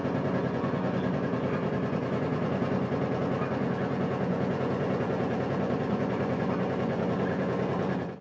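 Steady mechanical running noise aboard Leeds tramcar 180: a low hum with a fast, even rattle, which cuts off suddenly near the end.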